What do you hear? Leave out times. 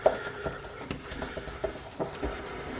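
Sticker paper rustling and crackling in bursts as its backing is peeled off and the cut stencil pieces and roll are handled.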